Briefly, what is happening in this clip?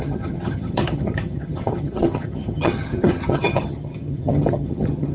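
Scattered light clicks and taps of small engine parts being handled during a strip-down, over a faint steady low background rumble.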